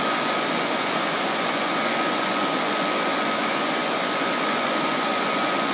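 Steady background hiss with a faint continuous high tone running through it, unchanging and with no distinct events.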